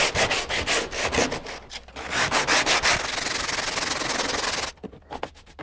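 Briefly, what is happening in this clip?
Hand sanding of a bare cedar-strip kayak interior: sandpaper rasping over the wood in fast back-and-forth strokes, in several runs with short pauses between them.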